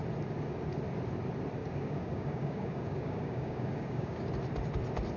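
Steady machine hum and hiss. Light crinkly clicks come in near the end, as plastic-gloved hands press mashed potato into a glass dish.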